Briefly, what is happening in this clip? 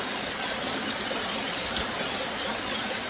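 Small mountain stream running steadily over rocks, a continuous rushing of water.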